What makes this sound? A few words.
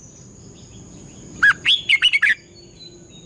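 bulbul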